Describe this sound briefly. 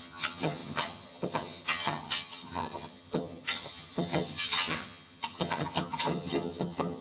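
Metal hand tools clinking and knocking against a tractor's exhaust hardware in a steady run of irregular sharp knocks, some ringing briefly. This is the clatter of wrenches and a pry bar on the mounting bolts and plate as the exhaust is loosened.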